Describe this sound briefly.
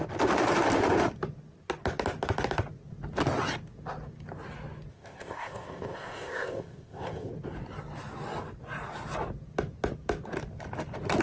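Close-up handling of a cardboard candy box over a pile of plastic-wrapped snacks.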